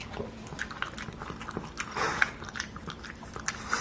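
French bulldog eating soft food from a bowl: irregular chewing and biting sounds, with a few louder moments about halfway and shortly before the end.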